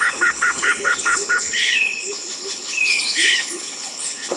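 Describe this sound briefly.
Birds calling.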